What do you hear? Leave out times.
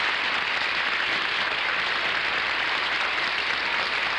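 Studio audience applauding steadily.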